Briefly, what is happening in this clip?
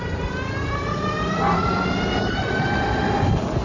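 NAVEE S65 electric kick scooter riding on pavement.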